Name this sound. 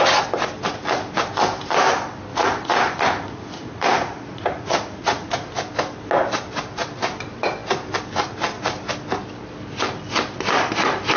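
knife chopping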